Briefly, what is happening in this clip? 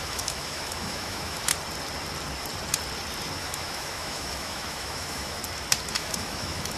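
Ambience of a crackling campfire with scattered sharp pops, a steady high chorus of crickets, and rain falling.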